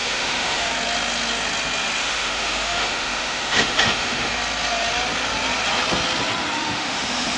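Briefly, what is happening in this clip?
Hydraulic excavator's diesel engine running steadily under digging load, its note rising and falling in pitch as the arm and bucket work. A few sharp knocks come as the bucket strikes stones in the ground.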